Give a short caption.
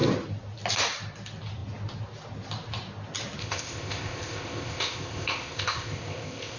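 Hands handling folded paper strips with gold foil and double-sided tape: light crinkles, taps and clicks.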